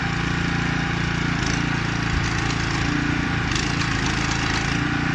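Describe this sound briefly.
Small petrol engine on an airless road marking machine running steadily at a constant speed, with a few brief clicks.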